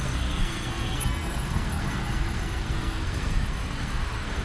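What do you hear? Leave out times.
City street traffic: a steady rumble of passing road vehicles.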